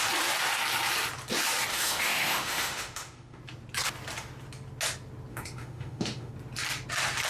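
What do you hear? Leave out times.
Crisp crust of a freshly baked no-knead loaf crunching and crackling as a bread knife saws through it, in several long crunching strokes with sharp crackles between them.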